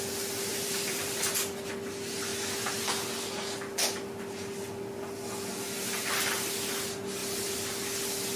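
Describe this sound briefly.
Charcoal sticks dragged across a large sheet of paper in sweeping strokes: a scratchy hiss broken by several sharp ticks, over a steady hum.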